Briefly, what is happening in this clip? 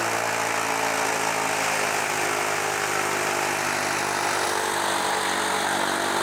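Tractor-driven silage cutter chopping green fodder: the tractor engine runs steadily under load, its pitch sagging and recovering several times as stalks are fed in, under a loud rushing hiss from the cutter and its blower.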